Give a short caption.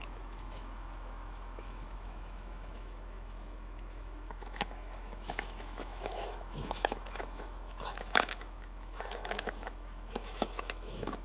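Golden retriever chewing a hard, dried pig ear: irregular sharp cracks and crunches as its teeth bite into the ear.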